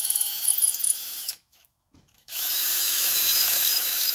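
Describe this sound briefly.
Cordless 20V drill with a larger bit boring into a brick wall, running with a steady whine in long stretches broken by a few short pauses.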